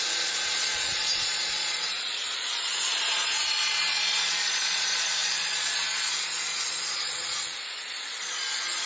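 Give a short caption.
Electric angle grinder grinding down weld seams on a steel trunk pan: a continuous grinding rasp over the motor's steady hum.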